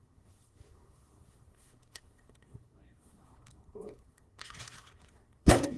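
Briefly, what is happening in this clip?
Two clay throws and shots.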